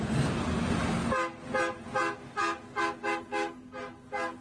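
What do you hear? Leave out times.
Heavy diesel truck engine running with a steady low drone. After a cut it gives way to a rushing noise that builds in loudness.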